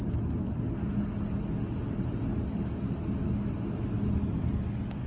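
Steady low road and engine rumble heard inside a Jeep's cabin while cruising at motorway speed. A faint click comes about five seconds in.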